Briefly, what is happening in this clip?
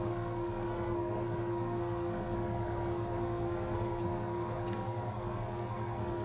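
Liebherr LR1200 crawler crane's diesel engine running steadily: a low hum with a steady whine above it, and a few faint clicks.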